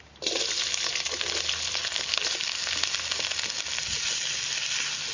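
Thinly sliced ginger dropped into hot sesame oil in a large aluminium pan, bursting into a dense sizzle and crackle a little under half a second in and frying steadily as a wooden spatula stirs it.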